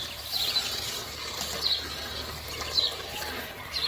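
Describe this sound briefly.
Hand milking a cow into a metal pail.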